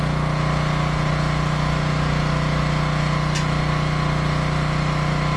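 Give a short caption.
Small gas engine of a 27-ton hydraulic log splitter running steadily, its note shifting a few times as the splitter works.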